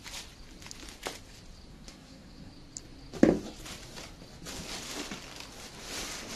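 Plastic wrap crinkling and cardboard and styrofoam packaging being handled, with one dull thump a little under three and a half seconds in.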